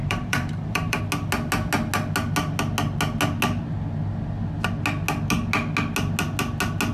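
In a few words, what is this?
vacuum filter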